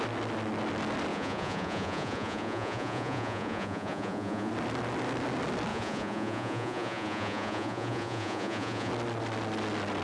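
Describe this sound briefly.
Airboat engine and propeller running at high throttle with a steady drone.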